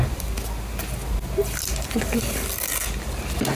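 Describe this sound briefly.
Handmade paper surprise packet and its tape-covered paper sticker being pulled open and handled.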